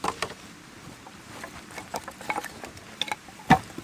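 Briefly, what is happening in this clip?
Dry firewood sticks being handled and laid onto a small campfire, knocking together in irregular clacks.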